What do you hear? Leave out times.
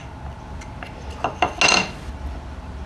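Light metallic clinks and taps of a thin steel rod against the steel pins and tang of a meat cleaver lying on a wooden workbench.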